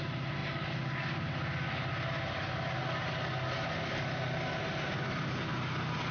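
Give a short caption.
EMD SD50 and SD40-3 diesel-electric locomotives pulling a freight train past, their two-stroke diesel engines running with a low, steady drone.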